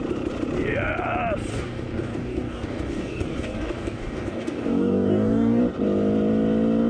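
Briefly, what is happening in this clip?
KTM two-stroke dirt bike engine running under throttle on the trail.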